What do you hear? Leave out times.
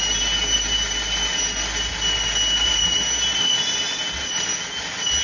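WeldPro 155GSV MIG welder running a continuous bead: the steady hiss of the arc, with a thin high-pitched whine underneath. It is a test weld showing that the machine works again now that its blown capacitors have been replaced.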